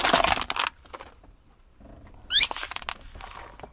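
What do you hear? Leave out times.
Aluminium drink can crushed under a car tyre.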